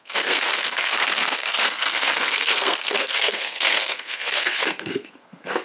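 Shoebox tissue paper rustling and crinkling as hands fold it back and lift a sneaker out: dense crackling for about five seconds, then a couple of short rustles near the end.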